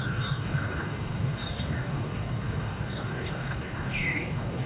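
Forest ambience: scattered short bird chirps over a steady high insect whine and a low rumble. About four seconds in there is one loud, short, high squeak that falls in pitch.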